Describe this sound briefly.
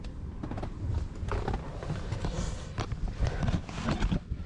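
Someone climbing into a pickup truck's cab.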